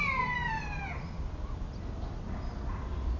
Gruta, Lithuania
little zoo's inhabitants, eagle-pwl